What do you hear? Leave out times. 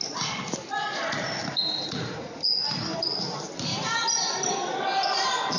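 A basketball dribbling on a hardwood gym floor, with sneakers squeaking in short high chirps as players run and cut. Voices of players and spectators call out over the echo of a large gym.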